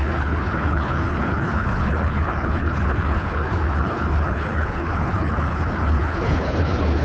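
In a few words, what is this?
ultralight aircraft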